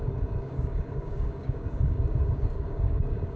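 Knitting with metal needles and acrylic yarn, heard as soft irregular knocks and handling noise over a steady low rumble and faint hum.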